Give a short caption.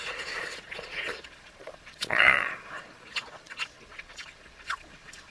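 Close, wet chewing and slurping.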